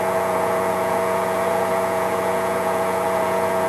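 A steady, even hum made of several held tones, unchanging throughout.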